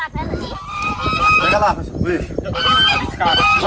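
A person's voice letting out two drawn-out, high-pitched cries without clear words, the pitch bending up and down, the second one louder.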